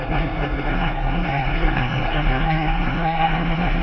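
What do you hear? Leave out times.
Fiat 124 race car's four-cylinder engine heard from the open cockpit under racing load.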